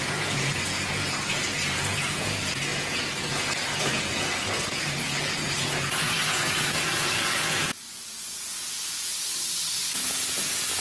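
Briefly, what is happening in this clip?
Water running from a faucet into a bathtub as it fills, heard in several cut-together stretches.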